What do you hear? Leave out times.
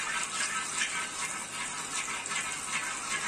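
Ghee heating in a hammered copper pan over a gas burner.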